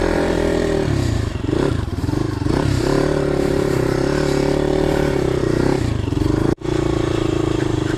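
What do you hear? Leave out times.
Motorcycle engine pulling uphill, its revs rising and falling again and again with the throttle.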